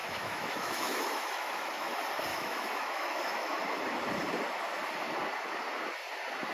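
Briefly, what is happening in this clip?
Empty steel-mesh sugarcane bins of a 2 ft gauge cane train rolling past close by: a steady noise of wagon wheels running on the rails.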